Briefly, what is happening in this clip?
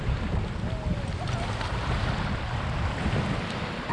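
Ocean surf washing and foaming in shallow water, with wind buffeting the microphone as a steady low rumble.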